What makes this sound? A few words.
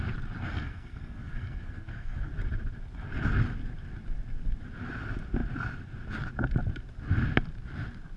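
handling noise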